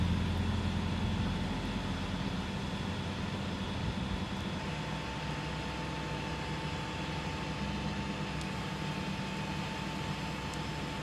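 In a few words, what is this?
truck engine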